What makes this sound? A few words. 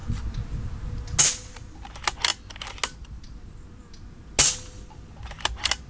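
air rifle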